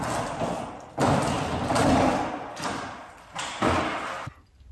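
Thin masonite hardboard panels knocking and scraping against each other and the floor as they are gathered up, a few clattering knocks about a second apart. The sound cuts off suddenly near the end.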